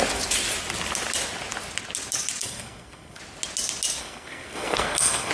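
Footsteps on a gritty concrete floor: sharp, scattered clicks and crunches of grit under the shoes, in small clusters, in an echoing concrete room.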